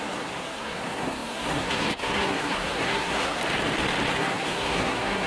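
Hurricane-force wind and driving rain beating on a vehicle, heard from inside the cabin. The noise swells and eases in gusts, with a single sharp knock a little over one and a half seconds in.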